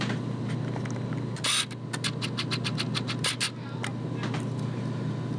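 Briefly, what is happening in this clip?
Handling noise.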